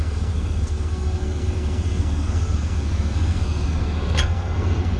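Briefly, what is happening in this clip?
Engine of a Nitehawk sweeper truck on an Isuzu cabover chassis running steadily with a low rumble.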